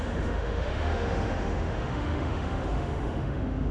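Dense city street traffic: the engines of cars, a motorcycle and a city bus running close by, heard as a steady noise with a heavy low rumble.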